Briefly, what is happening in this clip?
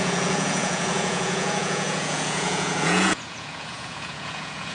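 Off-road 4x4 engine running and revving, with a few sharp knocks.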